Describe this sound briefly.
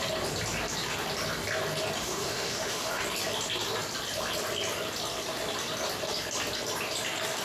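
Water trickling and splashing steadily into a small pool, full of quick drips and little splashes, over a faint steady hum.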